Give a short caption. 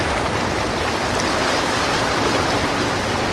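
Steady wash of water noise, like waves and surf, holding level throughout with no distinct engine tone.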